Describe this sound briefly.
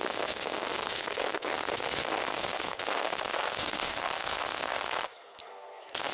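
Stick-welding arc (shielded metal arc welding with a flux-coated rod) burning steadily with a dense, sputtering crackle as the bead is laid along the joint.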